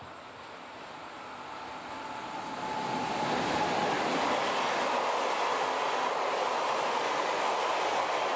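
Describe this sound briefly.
NSB El 18 electric locomotive and B7 passenger coaches passing at speed.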